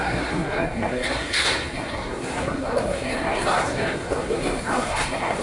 Jingmei St., Wenshan Dist. 台北市 - Traditional markets